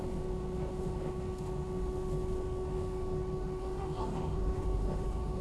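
Cabin noise inside an Airbus A320-232 taxiing, its IAE V2500 engines at idle: a steady hum of several held tones over a low rumble.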